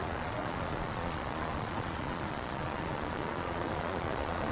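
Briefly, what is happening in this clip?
Outdoor ambience.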